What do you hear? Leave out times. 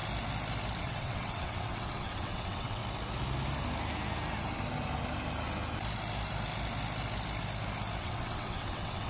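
Diesel engines of a Belarus and a Massey Ferguson tractor running steadily under heavy load, pulling a loaded sugarcane trolley stuck in mud.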